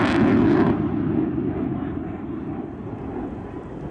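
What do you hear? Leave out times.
Sukhoi Su-27's twin Saturn AL-31F turbofan jet engines passing in a low display flight. A whine falls in pitch as the jet goes by.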